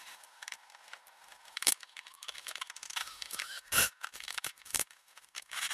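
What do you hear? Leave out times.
Hand woodworking tools scraping and cutting wood: irregular scratching with scattered sharp clicks and knocks.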